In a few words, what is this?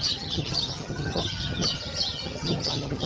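bird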